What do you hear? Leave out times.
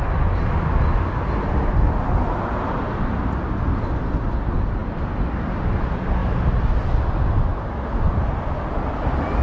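Road traffic on a multi-lane street: cars driving past close by, their tyre and engine noise swelling and fading as each one passes, over a steady low rumble.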